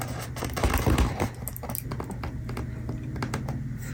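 Light taps and clicks from hands handling a die-cast model car while putting tape back on its door, a short cluster about a second in; otherwise near silence.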